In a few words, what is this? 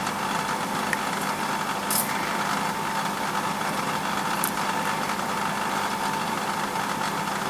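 electric motor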